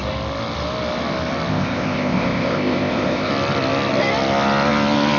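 Small youth quad bike's engine running steadily under light throttle, its pitch wavering a little and getting louder as it drives up close.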